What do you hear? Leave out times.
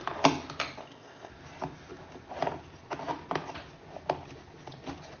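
Hands rummaging through belongings, searching for a coin: irregular small clicks, knocks and rubbing.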